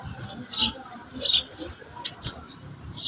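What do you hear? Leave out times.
Small knife peeling and cutting potatoes by hand.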